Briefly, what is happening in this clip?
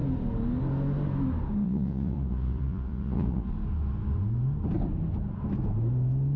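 Toyota JZX100 Mark II's engine heard from inside the cabin while drifting on a wet track, the revs rising and falling continually, with sharp dips and climbs back several times.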